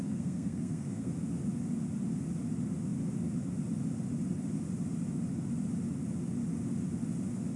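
Steady, deep roar of a waterfall and its rushing river water, unchanging throughout.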